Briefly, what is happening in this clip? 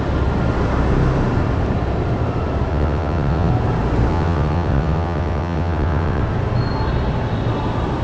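Steady low rumble of vehicle traffic and running engines.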